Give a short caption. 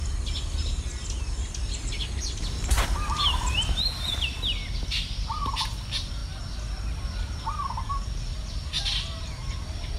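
Wild birds calling.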